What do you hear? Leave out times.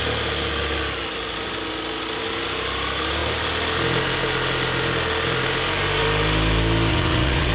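Sewing machine running as it stitches a petticoat hem.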